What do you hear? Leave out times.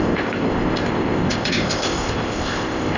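A few faint clicks and taps of metal forks against a hollowed-out watermelon and its plate.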